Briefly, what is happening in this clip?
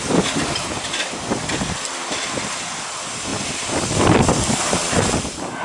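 Wind gusting across the microphone over the distant noise of a jet airliner on its landing roll.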